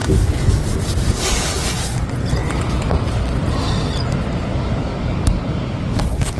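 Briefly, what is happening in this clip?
Wind rumbling on the microphone, with a few sharp knocks.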